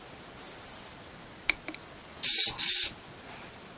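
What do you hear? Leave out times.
Hobby servo motor turning a burette's stopcock in two dispensing cycles: each starts with a sharp click.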